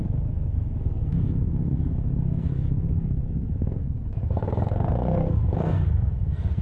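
Motorcycle engine running at low speed as the bike rolls slowly, with a steady low rumble. It gets louder for a second or so about four seconds in.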